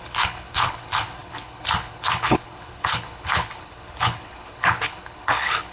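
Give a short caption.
Chef's knife slicing a scallion into thin rounds on a wooden cutting board.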